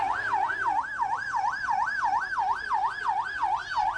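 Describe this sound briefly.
Fire truck siren in a fast warble.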